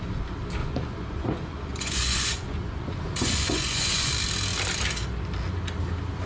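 Bicycle freewheel ratcheting in two spells, a short one and then one of nearly two seconds, as the crank is turned backward while a pedal is tightened. There are a few light clicks of the wrench on the pedal before that.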